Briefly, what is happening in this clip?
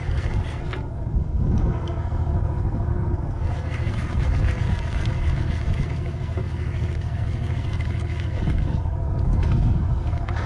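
A fishing boat's engine running steadily at an even speed: a constant low drone with a steady hum.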